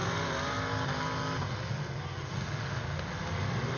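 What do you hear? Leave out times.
Demolition derby stock cars' engines running and revving in the arena, a steady low rumble with pitch rising and falling as they accelerate.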